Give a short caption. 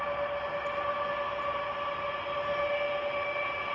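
Turbofan engines of a large four-engined military jet transport running as it taxis: a loud, steady multi-pitched jet whine over a rushing noise.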